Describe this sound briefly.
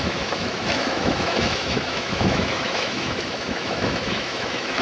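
Wind buffeting the microphone over choppy lake water, a rushing noise that comes and goes in gusts.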